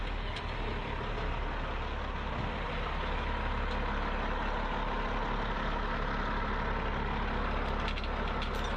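Heavy diesel truck engine idling steadily, a constant deep rumble. A few light clicks sound near the end.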